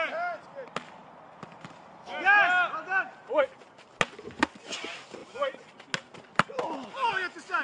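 A football being kicked and caught in a goalkeeper drill: several sharp thuds of boot and gloves on the ball, with short shouted calls between them.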